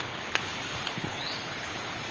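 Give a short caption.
Outdoor ambience among forest undergrowth.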